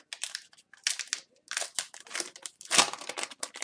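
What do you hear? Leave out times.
Foil wrapper of an Upper Deck Artifacts hockey card pack crinkling and tearing as it is opened by hand.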